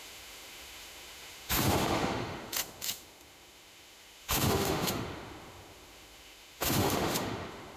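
Stevens 320 12-gauge pump-action shotgun firing four shots of 7.5 birdshot, two to three seconds apart, each blast trailing off, the last one near the end. After each of the first three shots come two sharp clicks as the pump is worked back and forward. The gun cycles and fires every time.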